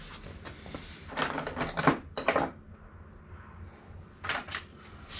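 Hand tools clinking and knocking on metal while a bicycle's bottom bracket and crank are loosened for adjustment: a run of sharp clanks about one and a half to two and a half seconds in, and a couple more about four and a half seconds in.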